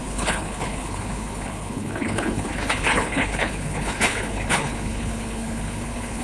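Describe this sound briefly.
Mini crawler excavator's diesel engine and hydraulics running steadily, with a thin whine that wavers in pitch, while the bucket digs out the road surface.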